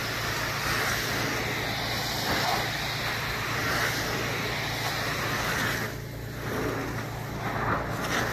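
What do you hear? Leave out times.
Carpet-cleaning extraction wand drawn across carpet, its vacuum hose sucking with a steady rushing roar over a constant hum.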